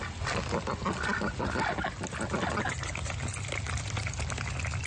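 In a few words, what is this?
duck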